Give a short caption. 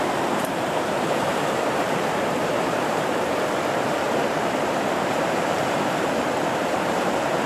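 Whitewater rapids on a river, a steady, unbroken rush of water.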